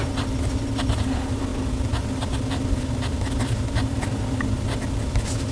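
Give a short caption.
A TWSBI ECO fountain pen's steel nib scratching faintly across Clairefontaine paper as it draws lines and letters, over a steady low hum.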